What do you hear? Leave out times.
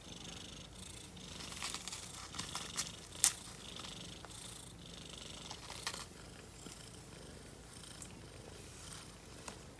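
Steady low purring from a mother cat and her nursing kittens.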